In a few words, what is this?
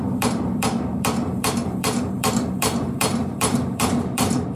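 hammer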